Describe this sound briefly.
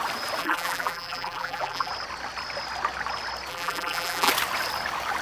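Stream water trickling and babbling, full of small splashes and drips.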